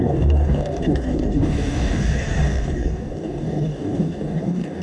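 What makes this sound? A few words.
scuba regulator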